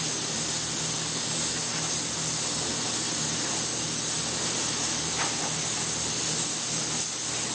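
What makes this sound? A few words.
spray gun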